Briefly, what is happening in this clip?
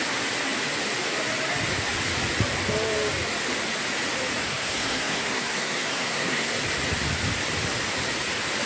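Pradhanpat waterfall: water pouring down a tall rock face and splashing into the pool below, a steady rushing hiss.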